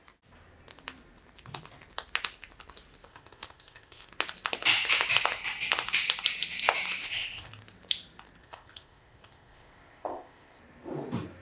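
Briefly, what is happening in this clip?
Hands massaging a head, rubbing and pressing on hair, ears and skin, giving scattered short crackles and rustles.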